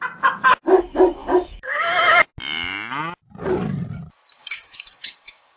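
A rapid sequence of different short animal calls, one after another: a few short calls, a warbling call, a call that sweeps down and back up in pitch, a rougher call, then a run of high, quick chirps near the end.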